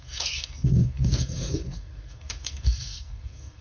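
A roll of washi tape being handled and its tape pulled off, with papery rustles, a soft knock about a second in and a few light clicks a little after two seconds.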